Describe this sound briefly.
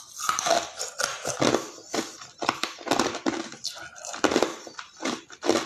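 Hard clear ice being bitten and chewed, a rapid run of sharp cracking crunches with a couple of short pauses.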